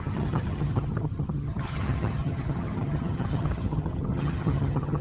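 Wind buffeting the microphone over choppy open sea, a steady low rumble that swells in gusts.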